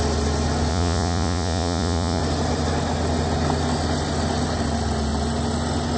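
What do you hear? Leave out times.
Komatsu D61EX bulldozer's diesel engine running steadily.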